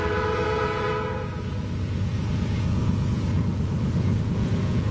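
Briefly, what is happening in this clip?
Norfolk Southern freight diesel locomotives rumbling steadily as they come up to a grade crossing.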